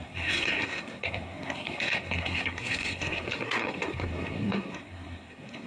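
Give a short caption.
A paper-and-plastic pack of glossy A4 paper being handled and opened: rustling and crinkling with a few sharp clicks.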